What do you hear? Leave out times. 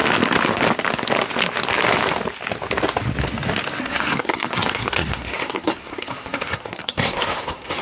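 Fiberglass batt insulation being pulled down from between floor joists by gloved hands: a rough rustling and crackling that comes and goes in bursts.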